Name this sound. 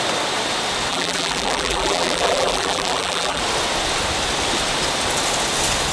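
ambient noise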